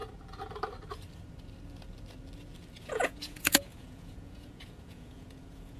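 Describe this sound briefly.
Hand tin snips cutting sheet steel.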